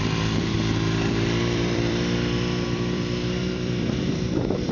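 Arctic Cat Wildcat side-by-side UTV engine running at a steady, nearly constant speed as the vehicle drives across a dirt course.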